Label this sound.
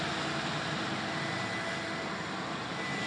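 engine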